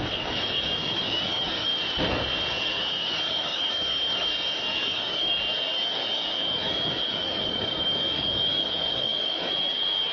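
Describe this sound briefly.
Jet engine of a jet-powered semi truck running: a steady roar with a high turbine whine.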